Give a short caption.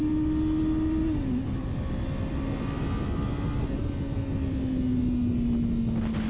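Honda CBR600RR's inline-four engine breathing through a Yoshimura RS-5 exhaust, heard from on the bike with wind rush on the microphone. The engine cruises.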